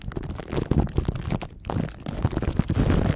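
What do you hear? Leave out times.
Clear plastic wrap crinkling as it is handled and stretched.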